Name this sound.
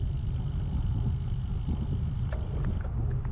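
wind noise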